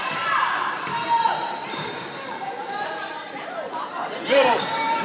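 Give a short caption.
Basketball game in an echoing gym: a ball bouncing on the hardwood floor, with players' and spectators' voices calling out.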